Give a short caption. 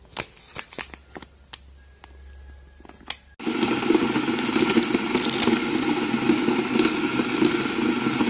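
Crinkling and sharp clicks of cardboard and foil-wrapped chocolates being handled at an advent calendar.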